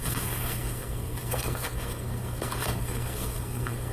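Light handling noises: a few short clicks and soft knocks of objects being moved, over a steady low hum.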